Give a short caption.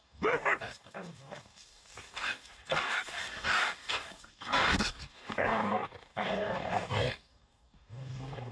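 A dog barking and growling in a run of loud, irregular bursts.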